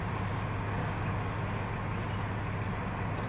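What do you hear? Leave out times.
Freight train wagons rolling slowly past, a steady low rumble with a constant hum.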